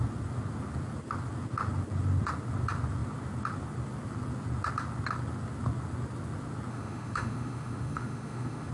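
About a dozen light clicks at a computer, irregularly spaced, over a low steady hum.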